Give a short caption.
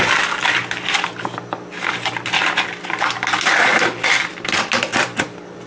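Handling of a plastic yogurt cup with a granola topping and a plastic spoon: irregular clicking, rustling and tapping of plastic in two long stretches, with a faint steady low hum underneath.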